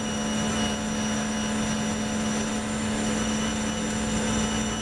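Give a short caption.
Porsche 911 GT3 R race car's flat-six engine heard from inside the cockpit, accelerating hard through the gears: the pitch climbs and drops sharply at each of several upshifts.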